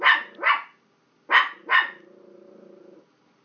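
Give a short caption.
Small dog barking at dogs on the television.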